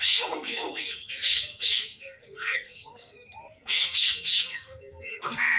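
Mynas giving harsh, squawking calls, one after another, several times, with a loud cluster of calls about four seconds in.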